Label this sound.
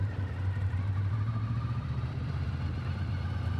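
motorcycle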